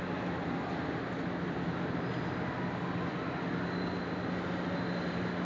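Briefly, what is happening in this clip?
Schindler glass passenger lift travelling down between car-park levels: a steady hum with a constant low tone under general background noise.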